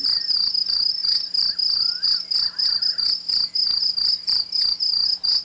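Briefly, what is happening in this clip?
Dense, steady chorus of crickets chirping in a fast, even pulse.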